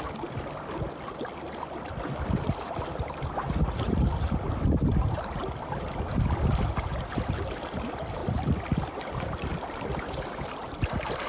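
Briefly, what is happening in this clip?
Small waves lapping and splashing against shoreline rocks in the shallows, with wind rumbling on the microphone in gusts.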